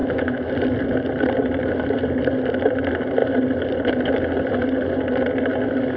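Steady rolling noise of a bicycle ridden along a paved street: tyre noise and wind over the bike-mounted camera's microphone, with a constant low hum underneath.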